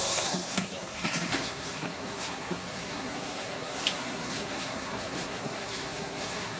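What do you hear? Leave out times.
Inside a standing Göteborg M31 tram.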